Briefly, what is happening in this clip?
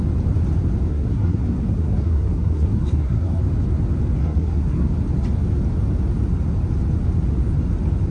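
Airbus A380-842's Rolls-Royce Trent 900 engines and airflow making a steady, loud low rumble.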